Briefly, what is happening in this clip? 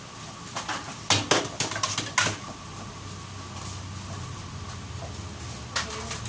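Ladle scraping and clanking against a metal wok as noodles and ground meat are stirred and tossed.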